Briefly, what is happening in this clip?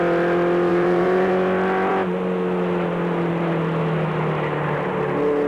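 Race truck's engine heard from inside the cab, running hard on a short oval: its pitch climbs steadily along the straights.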